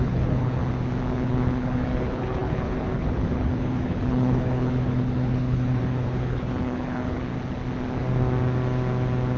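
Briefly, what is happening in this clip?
Onboard audio of a Parkzone Radian motor glider in flight. Air rushes over the microphone, and the electric motor and propeller give a steady, even-pitched hum that drops out and comes back several times.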